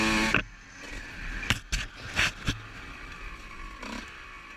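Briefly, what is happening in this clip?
Dirt bike engine revving up and down as it rides a rough muddy trail, with clattering knocks.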